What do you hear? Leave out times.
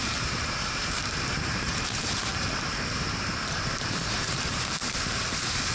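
Wood campfire and raked-over embers burning with a steady hiss, broken by a few sharp crackling pops.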